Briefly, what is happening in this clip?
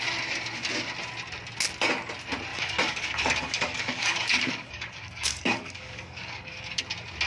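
Small river clams clicking and clinking against one another in a plastic basket as they are handled: an irregular string of sharp shell clicks over a faint steady hiss.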